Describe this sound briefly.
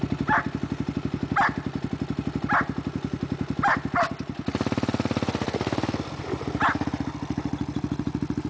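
Small dirt-bike engine running steadily close by, with fast even firing pulses.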